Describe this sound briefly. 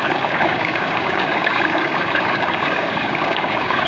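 Stream water trickling and gurgling steadily.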